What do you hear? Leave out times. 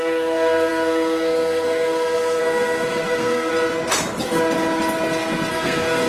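Leslie RS-3K three-chime air horn on a BNSF GP25 locomotive blowing long, screeching-loud blasts.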